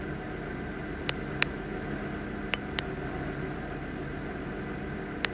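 Steady drone of a Case IH CVX tractor and a forage harvester running in the field, with five sharp clicks scattered through it.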